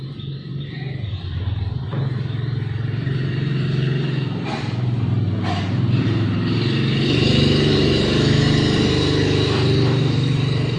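A motor vehicle's engine running, growing louder through the middle and easing off near the end, with a few short clicks.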